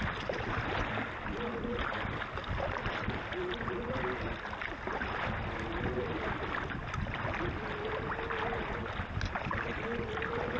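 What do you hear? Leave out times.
Lake water sloshing and lapping against a moving kayak's hull, with the splash of paddle strokes, heard close up from the bow deck.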